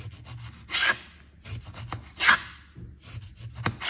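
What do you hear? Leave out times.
Chef's knife cutting the peel off an orange on a plastic cutting board.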